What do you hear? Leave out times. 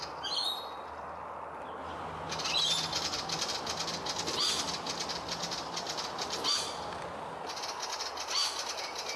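Willie wagtail scolding.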